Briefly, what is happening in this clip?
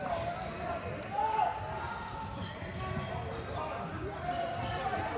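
Basketball game on an indoor hardwood court: the ball bouncing and knocking on the floor, with short squeaks from players' sneakers, under spectators' and players' voices echoing in the gym.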